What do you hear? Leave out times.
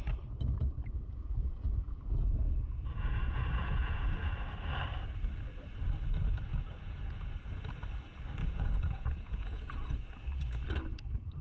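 Underwater camera audio of a scuba diver breathing through a regulator: three bursts of exhaled bubbles over a steady low rumble of water against the camera housing.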